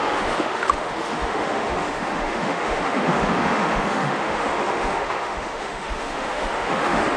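Small sea waves washing over a rocky shoreline, a steady wash, with wind buffeting the microphone in low thumps.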